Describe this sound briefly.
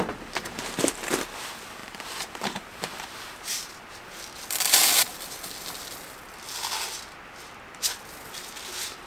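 Glass jars and metal containers being handled on a stainless steel camp table.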